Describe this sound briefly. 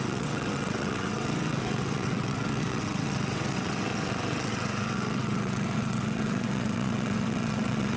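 Craftsman riding lawn mower's small engine running steadily at a constant pitch.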